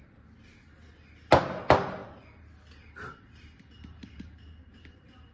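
Two sharp knocks about half a second apart, then a few faint taps, as a plastic bottle of carrom powder is handled and shaken over a wooden carrom board.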